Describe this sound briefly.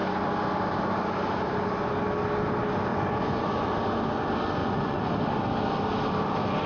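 Volvo A25D articulated dump truck driving on the sand, its diesel engine running with a steady drone.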